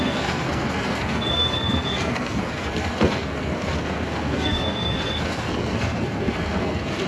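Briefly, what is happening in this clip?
Twin engines of a 1995 Larson 310 Cabrio cabin cruiser running at low speed while docking, a steady low drone mixed with wind and rain noise.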